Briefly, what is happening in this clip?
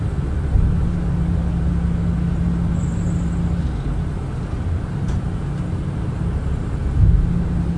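Kanto Railway KiHa 310-series diesel railcar's engine running at a standstill, heard from inside the cab as a steady low hum.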